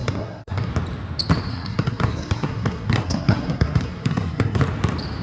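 Basketballs bouncing on a hardwood court in a steady run of dribbles, with short high sneaker squeaks from players cutting on the floor, in a large indoor arena.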